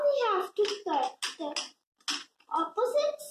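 A young girl talking in short phrases, her words not made out.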